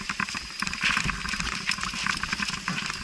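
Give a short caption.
Mountain bike descending a muddy, leaf-covered dirt trail.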